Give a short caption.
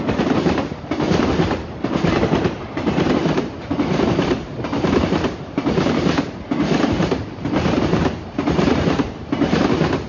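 Container freight train hauled by an EH500 electric locomotive approaching and passing through at speed.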